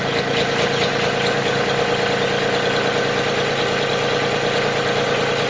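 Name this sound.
tractor engine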